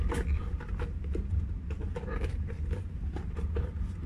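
Hands working a rubber inner tube into a pneumatic tyre: irregular short rubbing, scuffing and squeaking of rubber on rubber, over a faint low hum.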